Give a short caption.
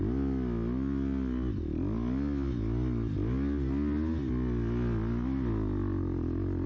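Enduro motorcycle engine running under way off-road, the revs constantly rising and falling. It eases off for a spell.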